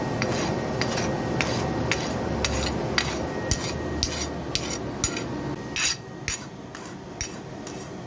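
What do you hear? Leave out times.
Hand hammer striking a red-hot laminated iron knife blade held in tongs on an anvil.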